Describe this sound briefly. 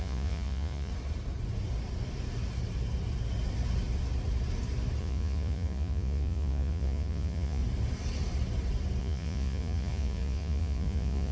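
A car driving along, its engine and road noise making a steady low rumble.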